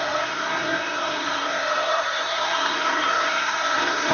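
Makita trim router, serving as the CNC machine's spindle, running at speed with a steady high whine. A brief knock sounds near the end.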